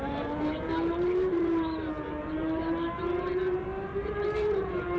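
Homemade 5-litre V12 land speed car at full throttle on a record run, its engine note climbing steadily in pitch, with a couple of brief dips along the way.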